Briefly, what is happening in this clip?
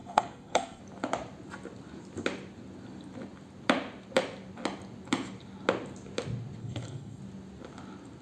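Close-up chewing of a dry, brittle white block with a brown coating.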